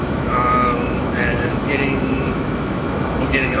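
Steady engine and road noise inside a moving Jeep's cabin, with a man's voice in short snatches over it.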